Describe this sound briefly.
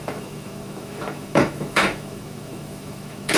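Fluorescent tubes being fitted into the fixture's lamp holders and the plastic lens cover being put on: scattered clicks and knocks.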